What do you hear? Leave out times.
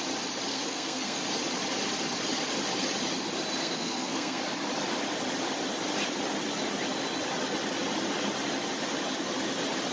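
Industrial paper printing/converting machine running steadily.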